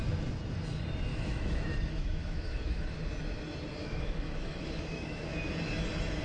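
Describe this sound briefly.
BNSF intermodal freight train's double-stack container cars and trailer-on-flatcar cars rolling past at speed: a steady loud rumble of steel wheels on rail with clacking throughout and a few faint high squeals.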